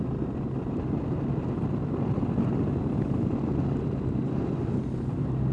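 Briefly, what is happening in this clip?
Honda Gold Wing motorcycle's flat-six engine running while riding, over a steady rush of wind and road noise.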